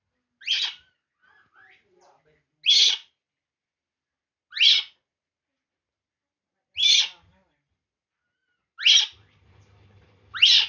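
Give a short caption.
Infant macaque crying.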